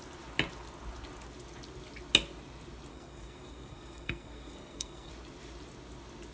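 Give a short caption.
Hair weave being pushed down by hand into a pot of hot water: quiet sloshing with a scattering of short, sharp splashes and taps against the pot, over a low steady hum.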